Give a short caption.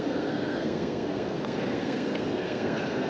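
Steady, unbroken roar of breaking ocean surf, a dense low rumble with no distinct strokes.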